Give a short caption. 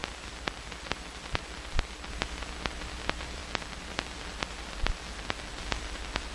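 Steady hiss and low hum from the transfer of a silent 16 mm film, with no recorded sound, and faint ticks at an even pace throughout.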